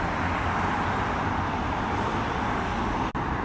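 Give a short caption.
Road traffic with cars accelerating past on a dual carriageway.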